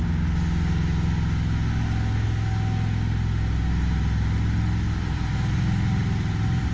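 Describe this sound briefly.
Loud, steady engine drone with a low hum.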